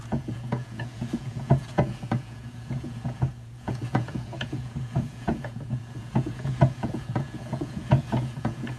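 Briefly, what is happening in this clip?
Hand-cranked Brother Standard drum carder with fine carding cloth turning while it cards targhee wool and Angelina sparkle: a steady low hum of the turning drums with many irregular light clicks and crackles as the fiber catches on the wire teeth.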